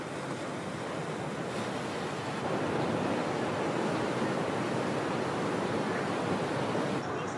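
Ocean surf breaking: a steady wash of crashing waves and whitewater that grows louder about two and a half seconds in and eases slightly just before the end.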